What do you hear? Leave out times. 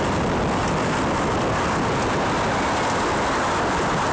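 Steady rush of wind and road noise over the microphone of a camera on an electric bike moving through city traffic, loud and unchanging, with no clear motor whine or horn standing out.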